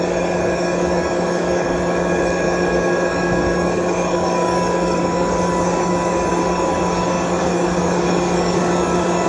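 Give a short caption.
Curtis rotary screw air compressor, belt-driven by a 25 hp 480-volt electric motor, running steadily just after start-up.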